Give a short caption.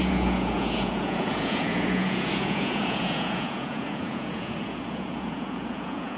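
Road traffic.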